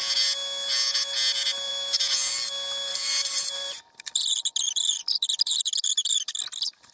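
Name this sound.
hand sanding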